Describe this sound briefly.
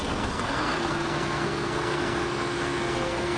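Large farm-machinery engine running nearby.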